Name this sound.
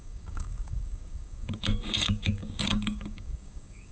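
air rifle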